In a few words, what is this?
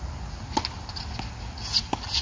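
tennis racket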